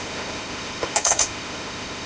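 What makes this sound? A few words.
computer mouse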